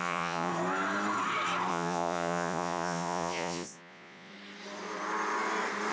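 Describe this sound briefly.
Lada rally car engines revving hard through the gears.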